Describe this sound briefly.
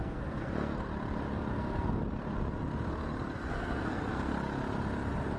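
Go-kart engine heard from on board during hard driving, its pitch rising and falling as it revs up on the straights and drops for the corners, over a steady rush of wind and road noise.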